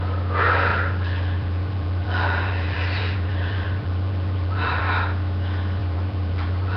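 A woman breathing with exercise exertion: about four audible breaths, roughly two seconds apart, over a steady low electrical hum.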